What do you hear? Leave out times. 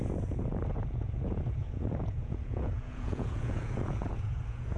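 Heavy wind buffeting on the microphone of a rider's camera on a moving mountain bike: a loud, irregular low rumble with gusty rushes.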